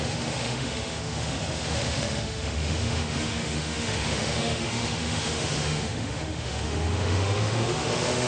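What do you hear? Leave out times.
Several compact demolition-derby cars' engines revving and running hard together, pitch rising and falling as the cars rev. Occasional bangs of cars hitting one another come through the engine noise.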